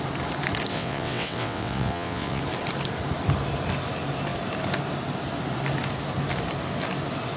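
Thin plastic sheet crinkling and crackling as it is folded and pressed down over kababs in a plastic tub, the sharpest crackles about half a second in. Under it runs a steady background hiss with a low hum.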